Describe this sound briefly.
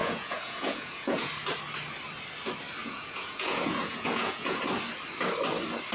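Screwdriver working the screws out of a CRT television's plastic back cover: faint, irregular clicks, knocks and scrapes of metal on plastic.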